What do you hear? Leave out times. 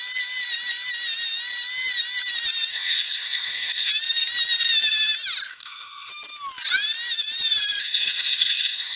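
Homemade wood lathe, driven by a washing machine's commutator motor through a speed regulator, running with a high whine whose pitch wavers and dips as a chisel and file cut the spinning wood.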